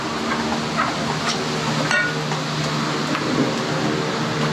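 Light metallic clinks and knocks as slabs of fish are laid on a smoker's steel grate, one clink about two seconds in ringing briefly, over a steady mechanical hum.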